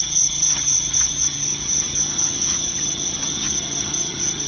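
Night insects chirping in a steady high-pitched pulse, about four chirps a second, over a low steady drone.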